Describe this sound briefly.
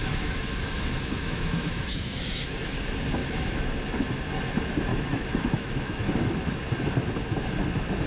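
Virginia & Truckee No. 25 steam locomotive rolling along the track, a steady rumble of wheels and running gear on the rails.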